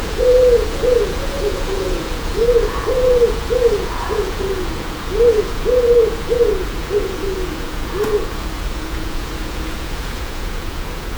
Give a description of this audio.
It's 5am. Bees are in the nasturtiums just to the left of the open door, a muntjac calls on the hillside: he is a third of a mile away and 500ft higher, crows and pigeons make up the dawn chorus for this time of the year. MixPre 6 II with 2 x Sennheiser MKH 8020s.